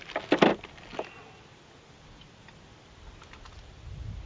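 A few sharp clicks and knocks of cartridges and gun parts being handled on a table, mostly in the first second and a half, then quiet with a faint low rumble near the end.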